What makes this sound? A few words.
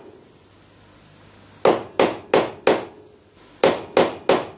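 hammer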